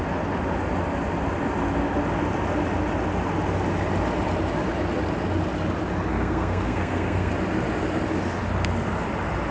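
Outboard boat motors idling as boats pass at slow speed: a steady low engine drone.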